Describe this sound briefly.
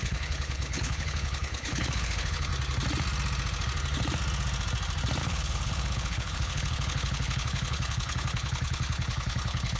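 1943 Norton 16H's 490 cc side-valve single-cylinder engine idling with an even, low thud.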